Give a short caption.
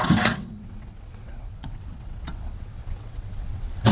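Hand tools clanking and scraping as the sign posts are set.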